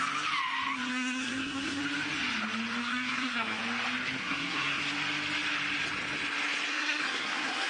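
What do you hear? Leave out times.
A BMW E36 drifting, its engine held high in the revs while the rear tyres squeal, with the revs dipping briefly a few times.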